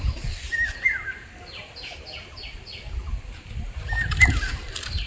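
Birds calling: a short warbling call twice, about three seconds apart, and a quick run of about five high, falling chirps between them, over faint low rumbling.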